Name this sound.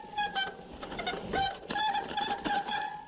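bike brakes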